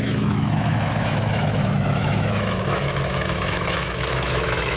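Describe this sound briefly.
Grumman S-2 Tracker airtanker's twin propeller engines running as it flies low past, the pitch falling as it goes by.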